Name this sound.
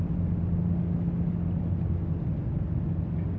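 ship engine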